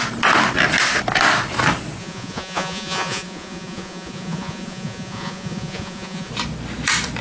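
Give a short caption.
Plastic HO-scale Walthers Power-Loc track sections being pressed together by hand.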